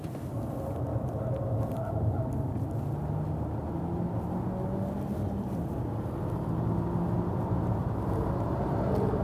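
Car engine and road noise heard from inside the cabin while driving, the engine note rising and falling with speed.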